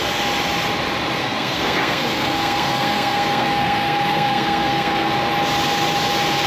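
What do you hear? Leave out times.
Automatic paper-to-grey-board laminating machine running: a steady mechanical hum with a constant whine, broken by a few louder bursts of hiss.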